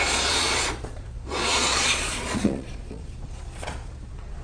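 Hand plane cutting two shavings along the edge of a board, two strokes of about a second each, the second starting about one and a half seconds in, followed by a couple of faint knocks.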